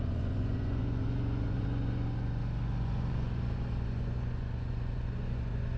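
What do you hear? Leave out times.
Harley-Davidson Road Glide's V-twin engine running at low speed.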